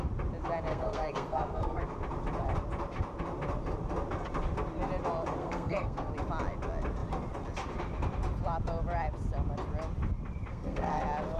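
Steel roller coaster train climbing its chain lift hill: a steady low rumble of the chain with rapid, even clicking of the anti-rollback ratchets.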